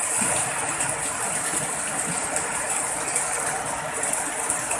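Heavy rain pouring steadily onto standing floodwater, a dense, even hiss.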